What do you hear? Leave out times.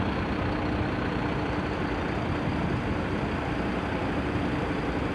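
Diesel engines of Mercedes-Benz fire engines, a turntable ladder and a rescue engine, running steadily as they pull out of the station and wait.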